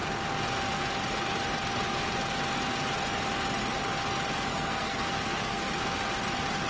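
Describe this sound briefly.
Parked Boeing 767 heard close by: a steady, even rushing noise with a constant high whine that holds at one pitch throughout.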